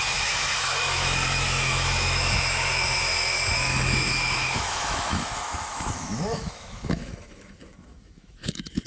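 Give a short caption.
Reciprocating saw cutting through a truck's exhaust pipe, running steadily with a high motor whine.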